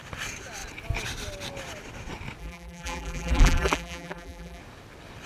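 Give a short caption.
Camera being handled and jostled.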